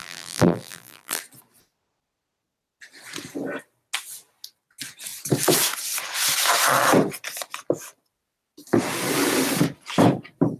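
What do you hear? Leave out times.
Books being handled and moved on a shelf: several separate bursts of rustling, sliding and knocking with dead silence between.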